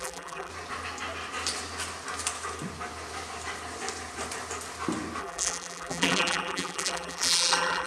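German Shepherd dogs panting, faint at first and louder from about five seconds in, with a sudden loud noise about seven and a half seconds in.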